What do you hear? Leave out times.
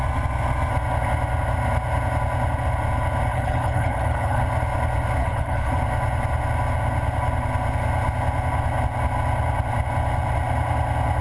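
Ural sidecar motorcycle's flat-twin engine running steadily at road speed, with wind rushing over the microphone.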